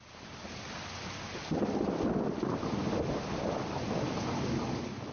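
Heavy rain falling, joined about two seconds in by a long roll of thunder that rumbles unevenly and slowly dies down; both fade out near the end.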